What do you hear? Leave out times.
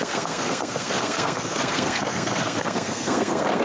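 Strong wind buffeting the microphone over the rush of breaking surf.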